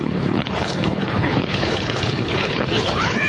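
City street traffic, with motorcycles and scooters passing, heard as a steady noise, with wind buffeting the phone's microphone.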